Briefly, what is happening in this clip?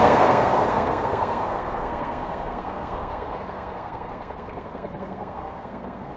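Electric locomotive's horn sounding as an express train approaches at speed: one blast.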